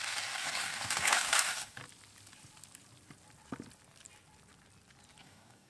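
Water splashing and sloshing for about two and a half seconds, then stopping abruptly, followed by a single soft knock a little past three seconds in.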